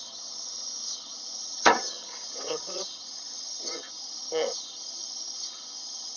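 Steady high-pitched insect chorus, with one sharp smack about one and a half seconds in and a few short vocal sounds after it.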